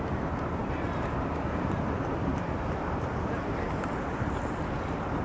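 Steady low rumble of distant jet airliners flying overhead.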